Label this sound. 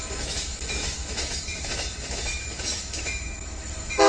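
train horn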